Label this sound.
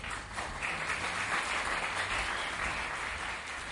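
audience applause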